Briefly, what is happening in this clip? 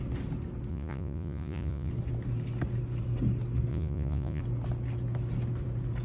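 A person chewing soft rice cake, with scattered faint clicks, over a steady low hum.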